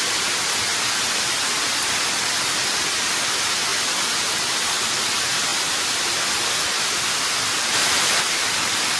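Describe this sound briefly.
Waterfall and stream rushing steadily, a dense even hiss.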